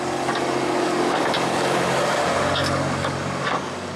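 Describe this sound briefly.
Irregular metallic clicks and clinks of a long ratchet and wrenches working the screw of a ball joint press on a truck's upper control arm.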